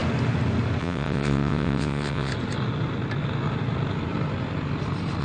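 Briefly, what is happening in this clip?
Blowtorch burning steadily against an alternator rectifier plate, melting the solder of the old diodes.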